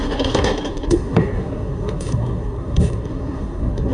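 Handling noise from an electromechanical totalisator display digit, with a few light clicks of metal parts as its small drive motor is fitted back onto the gear.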